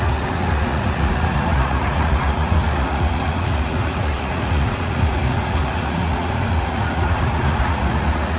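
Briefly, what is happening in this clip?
Dual-action polisher running steadily as it is moved in criss-cross passes over a painted car panel, buffing coarse cutting compound over an extended working time.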